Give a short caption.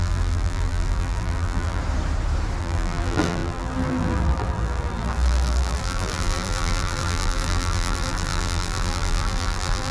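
Vintage Chevrolet Impala's engine idling steadily after sitting unused for about two weeks.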